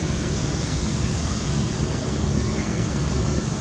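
Indian Navy Sea King helicopter hovering low, its twin turbines and rotors giving a steady heavy noise.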